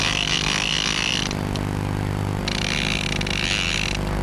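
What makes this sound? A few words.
fly reel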